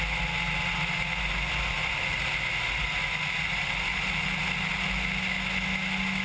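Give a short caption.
Rally car engine driven hard on a tarmac stage, heard from a camera mounted on the car. The revs climb and drop repeatedly with gear changes and lifts for the bends, over a constant rumble and hiss.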